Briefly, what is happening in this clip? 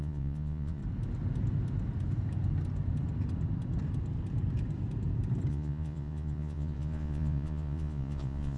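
Car engine and road noise heard from inside the cabin while driving: a steady low rumble.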